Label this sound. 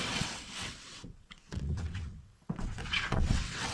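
cupboard door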